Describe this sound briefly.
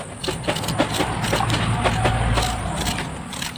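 Kitchen knife slicing through raw peeled potato held in the hand: many small crisp clicks and scrapes as each slice is cut.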